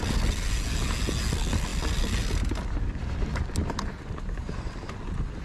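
Mountain bike riding over a dirt forest trail: steady tyre rumble and wind on the microphone. A high whirring stops suddenly about two and a half seconds in, after which scattered sharp clicks and ticks come through.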